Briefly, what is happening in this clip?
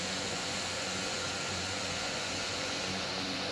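Disc stack centrifuge separator running at speed, driven by its electric motor: a steady mechanical whir with a constant hum.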